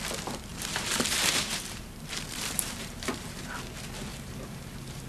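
Plastic wrapping crinkling as it is pulled off a projector, loudest about one and a half seconds in and quieter in the second half, with a few light clicks.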